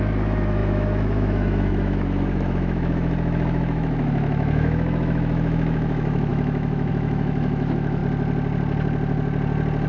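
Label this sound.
tractor engine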